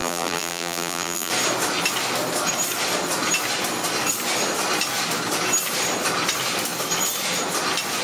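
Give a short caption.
Posamenter silk-ribbon loom with a Jacquard card cylinder, running at work: a fast, steady mechanical clatter of many small knocks and clinks.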